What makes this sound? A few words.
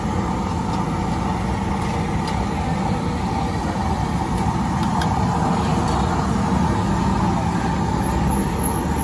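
traffic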